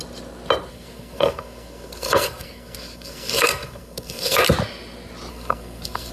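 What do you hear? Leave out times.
Kitchen knife chopping carrots on a wooden cutting board.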